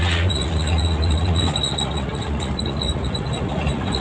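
Bus engine running and road noise inside the cabin of a moving coach, the low engine hum easing off a little under two seconds in, with light irregular ticking rattles throughout.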